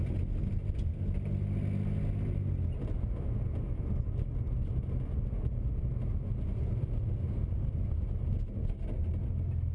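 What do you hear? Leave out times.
Air-cooled rear-mounted flat-six engine of a 1961 Chevrolet Corvair Rampside, heard from inside the cab while driving.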